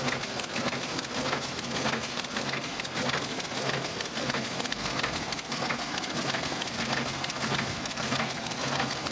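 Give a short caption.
Bindery machine feeding paper signatures, running with a dense, rapid mechanical clatter.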